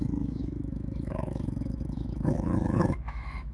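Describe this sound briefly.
A dog growling low in two long growls.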